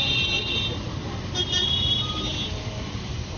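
Road traffic rumbling steadily, with a vehicle horn sounding in two long high-pitched blasts: the first stops about half a second in, the second starts just under one and a half seconds in and lasts about a second.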